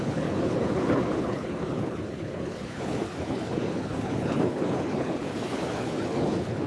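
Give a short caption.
Sea breeze rushing over the microphone: a steady, gusting noise that rises and falls in strength.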